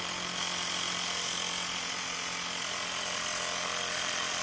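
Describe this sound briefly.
A small motorised machine running steadily and loudly, like a power tool or pump.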